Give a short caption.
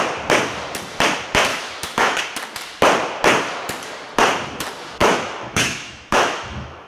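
Revolvers firing blank cartridges in a gunfight.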